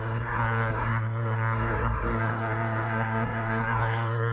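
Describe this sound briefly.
Ford Fiesta ST180's turbocharged 1.6-litre four-cylinder heard at the tailpipes through a decat and Milltek non-resonated stainless exhaust while driving.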